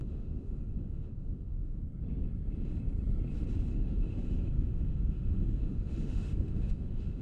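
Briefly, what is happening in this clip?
Wind rushing over the microphone of an action camera carried through the air on a paraglider, a loud, steady, low rumbling buffet.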